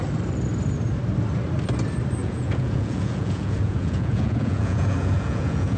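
Steady low rumble of street traffic and idling motor vehicles, with two sharp knocks, one right at the start and one about one and a half seconds in.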